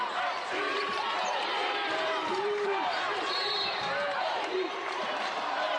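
Basketball arena during live play: a ball dribbling on the hardwood court under many overlapping shouting voices from the crowd and players.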